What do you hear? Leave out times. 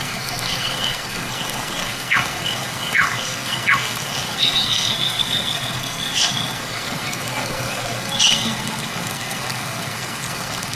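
Steady trickle of river water at the bank.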